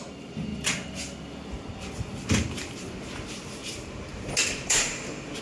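Scattered sharp clicks and knocks from bathroom fixtures being handled, about six in all, the loudest two close together near the end as the basin tap is turned on, in a small tiled bathroom.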